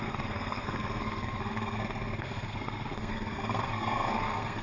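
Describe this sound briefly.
Quad bike (ATV) engine running close under the rider on a dirt trail.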